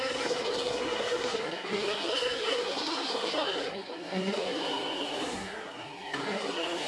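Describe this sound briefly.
Handheld electric air blower running, blowing dust out of a graphics card's fans; its sound eases off and picks up again a few times.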